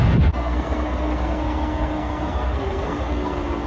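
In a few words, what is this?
truck engine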